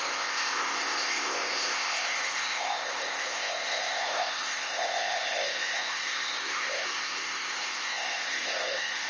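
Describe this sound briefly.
Electric rotary car polisher running steadily with a foam pad buffing compound into car paint.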